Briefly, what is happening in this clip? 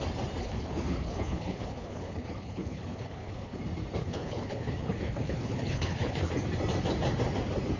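Freight train of loaded container wagons rolling past at speed.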